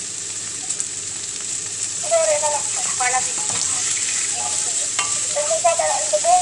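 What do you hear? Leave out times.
Sliced onions and minced ginger sautéing in hot oil in a frying pan, stirred with a wooden spoon: a steady frying sizzle.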